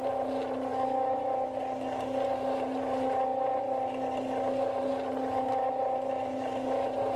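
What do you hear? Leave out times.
Cement mixer running, heard from inside its turning drum: a steady motor hum at one fixed pitch over the continuous churn of wet concrete tumbling against the drum wall.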